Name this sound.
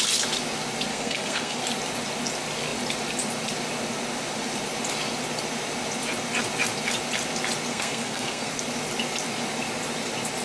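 water tap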